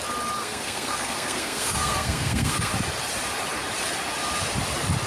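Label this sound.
reversing alarm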